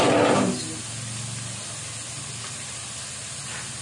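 A brief handling clatter from the plastic blender jar in the first second, fading fast. After it comes a faint, steady background sizzle from onions frying in oil in the pan.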